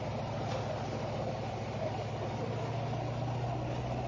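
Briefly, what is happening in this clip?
Boat engine running under way.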